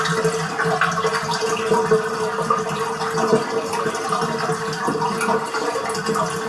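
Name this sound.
bathtub drain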